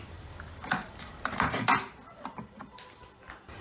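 Plastic clicks as the fabric softener level indicator, a small plastic cap, is pressed back onto its post in a Candy washing machine's removed detergent drawer: a few sharp clicks between about one and two seconds in, with fainter ticks after.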